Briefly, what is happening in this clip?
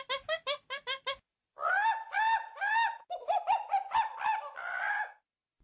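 High-pitched animal calls.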